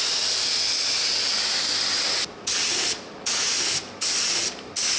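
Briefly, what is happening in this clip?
Compressed-air paint spray gun hissing as it sprays clear coat. The trigger is held for longer passes and also released in a quick run of about a dozen short bursts.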